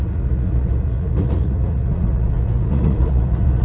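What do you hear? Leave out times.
KiHa 110 series diesel railcar running along the line, heard from inside its rear cab.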